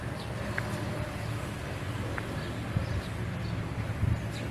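Outdoor ambience: a steady low rumble with two brief faint chirps and a couple of soft knocks.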